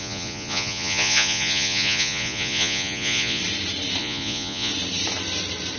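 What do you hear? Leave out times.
Bata fish frying in hot oil in a kadai, a steady sizzle, with a few faint clicks as pieces are lifted out.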